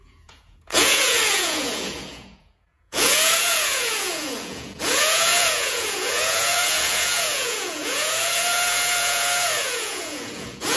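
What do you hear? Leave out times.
Corded electric drill boring holes into a hard hollow-block wall, loud, its motor pitch repeatedly rising and sagging as the bit bites.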